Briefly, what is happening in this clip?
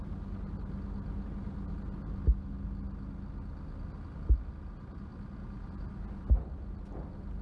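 Low, steady rumble of an idling tank engine.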